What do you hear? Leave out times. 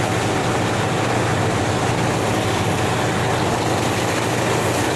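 Diesel locomotive hauling an oil tank freight train as it approaches and passes, its engine giving a steady low hum.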